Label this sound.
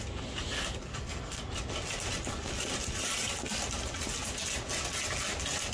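wrapping paper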